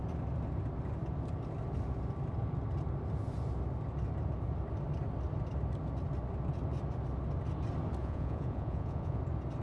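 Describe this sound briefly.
Steady engine and road noise heard inside the cab of a Mercedes-Benz Actros truck cruising on the highway, mostly a low rumble.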